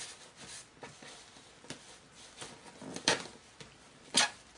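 Handling noises of a plastic fashion doll, a Disney Store Ariel, being dressed: soft rustles and light clicks of doll and fabric. There are a few sharper knocks, one right at the start, then about three and four and a half seconds in.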